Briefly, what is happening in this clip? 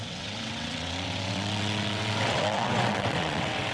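Demolition derby car engines revving hard.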